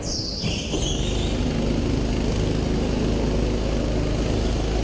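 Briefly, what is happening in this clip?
Kart's small petrol engine heard from onboard, its pitch rising and falling with the throttle through the corners of an indoor track.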